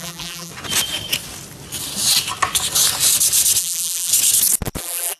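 Fine-grit P2500 sandpaper rubbed on a steel pocket-knife blade. It starts faint with a few light scrapes, then about two seconds in becomes a loud run of quick back-and-forth scratchy strokes, which cut off suddenly near the end.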